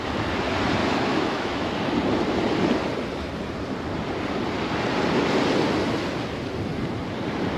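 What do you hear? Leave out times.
Waves breaking and washing up a sandy beach.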